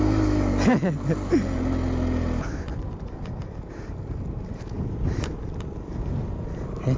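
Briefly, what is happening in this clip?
Motorcycle engine running over a rough trail, rising and falling in pitch several times as the throttle is worked, heard through a helmet-mounted camera.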